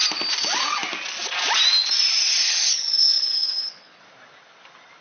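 Whistling fireworks: about three rising whistles in the first two seconds over the hiss and crackle of the display, then a long, steady, high whistle that cuts off suddenly about four seconds in.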